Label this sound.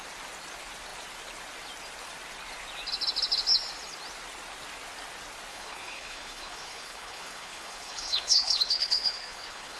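bird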